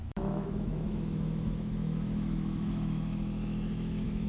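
Lamborghini Aventador's V12 engine running loud and steady as the car pulls away. It starts abruptly after a split-second dropout in the sound.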